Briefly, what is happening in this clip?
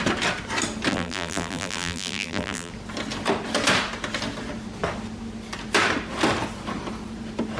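Blue packing tape being peeled off a printer's plastic paper tray, with rustling and a string of sharp plastic clicks and knocks as the tray is handled, over a steady low hum.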